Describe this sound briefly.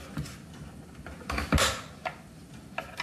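Small screwdriver prying at the plastic snap-on cover of a ResMed Escape 2 CPAP machine: scattered sharp plastic clicks, taps and knocks as the blade works at the clips.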